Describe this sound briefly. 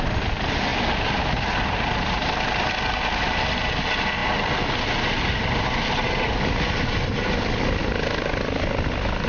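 Eurocopter EC135 helicopter flying in close, hovering and setting down on the landing pad; its rotor and turbines run loud and steady throughout.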